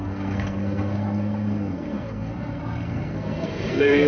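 Engine of a junior sedan speedway car running at a steady note, which falls away and changes about two seconds in.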